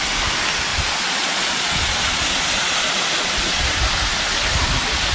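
Steady hiss of a waterfall, water spilling in thin streams down a mossy rock face into a pool. A low rumble comes and goes through the second half.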